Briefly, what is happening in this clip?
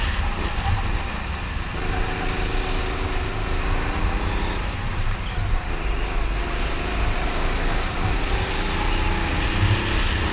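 Go-kart's small engine under way, its pitch repeatedly rising and falling as the throttle opens on the straights and lifts for the corners, over a steady low rumble.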